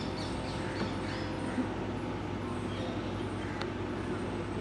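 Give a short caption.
Small birds chirping in quick repeated bursts of short falling notes, over a steady low rumble of background noise.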